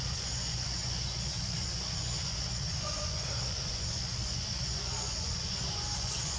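Steady high-pitched insect chorus over a low steady rumble, with one sharp click near the end.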